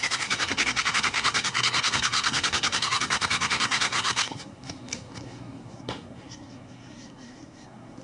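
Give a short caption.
Thin aluminium disc for a homemade pop-pop engine being rubbed and worked by hand.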